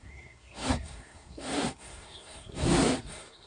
Horse sniffing. Recorded with a Tascam DR-40x